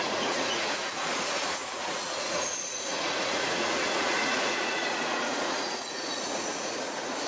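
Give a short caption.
Freight train's tank cars and covered hoppers rolling past at speed: a steady rumble and clatter of steel wheels on the rails, with high wheel squeal coming and going.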